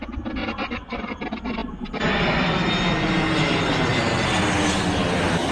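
Twin-engine jet airliner passing low overhead on landing approach: loud engine noise with slowly sweeping tones. It jumps sharply louder about two seconds in; before that it is fainter, with many short crackles.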